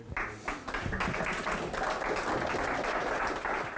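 Audience applause: many hands clapping at once, starting about half a second in.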